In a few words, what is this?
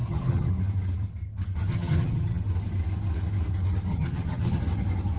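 car engine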